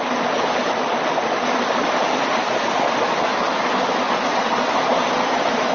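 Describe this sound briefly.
Flowing water rushing steadily, an even hiss and splash with no change in level.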